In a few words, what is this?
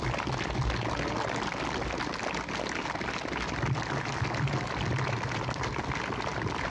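crowd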